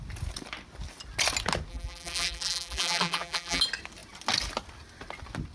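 Footsteps crunching on broken glass and debris: a string of uneven crunches with glassy clinks mixed in.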